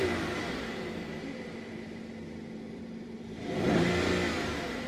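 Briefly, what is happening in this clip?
2014 Rolls-Royce Wraith's twin-turbo V12 idling between about a dozen quick free revs, mostly in pairs and threes, each rising and falling back to idle.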